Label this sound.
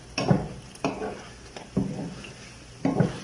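stirring pan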